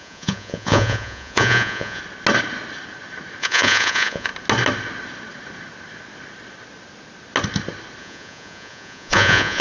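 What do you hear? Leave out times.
Fireworks display.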